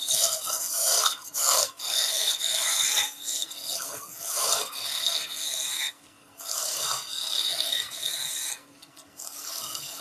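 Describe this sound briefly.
Skew chisel shaving a spinning wooden cylinder on a wood lathe: a dry, hissing cut that comes in strokes as the blade is worked along the work to bring it down to diameter.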